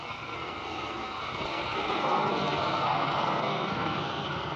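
Garden-railway model train of Percy hauling tank wagons running past on the track, a steady rolling rumble that grows louder to a peak in the middle and then fades.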